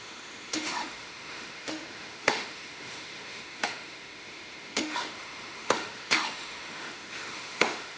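A metal spatula stirring gongura (sorrel) leaves and chopped tomatoes in a brass pan. About eight sharp scraping clanks of metal on the pan come at uneven intervals, over a steady sizzle of the vegetables frying without added water.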